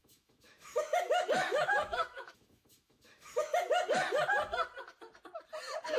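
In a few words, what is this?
laughter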